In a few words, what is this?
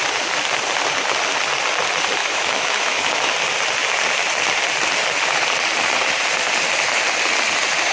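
rain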